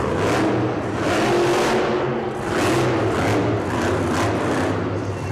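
Monster truck engine revving hard in repeated surges, about five swells of power over a few seconds.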